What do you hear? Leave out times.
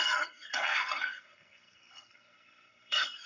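A metal spoon stirring chunks of fish and onion in a cooking pot, in irregular strokes that scrape and clink against the pot's sides and bottom.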